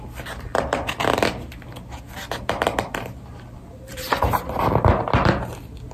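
Paper pages of a hardcover picture book being fingered apart and turned: rustling and scraping in three bursts, the last and loudest near the end with a few sharp clicks.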